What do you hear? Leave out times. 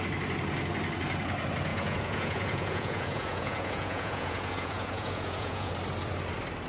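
Al-Ghazi 65 hp tractor engine working under load while driving a front-mounted wheat reaper through standing wheat.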